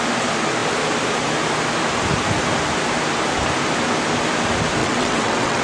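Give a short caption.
Steady, even hiss of background noise with no voices.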